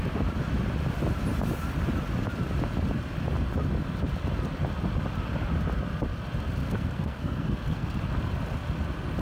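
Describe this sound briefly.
Wind rushing over the microphone of a moving motorbike, over a steady low rumble of engine and tyres on the road, with occasional small clicks.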